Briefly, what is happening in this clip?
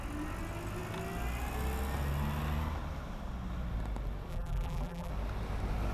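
Steady motor-traffic rumble heard from a moving bike.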